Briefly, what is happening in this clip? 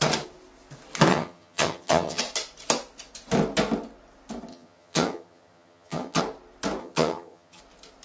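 Carrion crow pecking at and pushing over a small drink bottle on a wooden table: quick, irregular taps, knocks and clatter from beak, claws and bottle.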